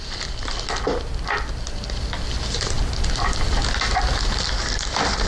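Light handling noise from the cooler and its packaging: scattered soft clicks and rustling, over a low steady hum.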